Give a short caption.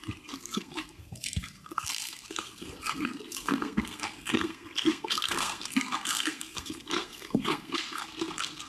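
People chewing and crunching fried chicken close to the microphone: a dense, unbroken run of crisp crunches and wet mouth sounds.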